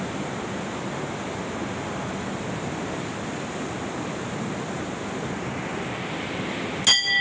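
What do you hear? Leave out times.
Steady rush of the fast Bhagirathi river.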